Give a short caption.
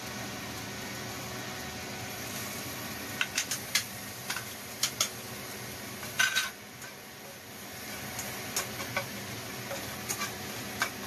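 Stir-frying in a frying pan on a gas stove: a few light clicks and taps as ingredients go into the pan.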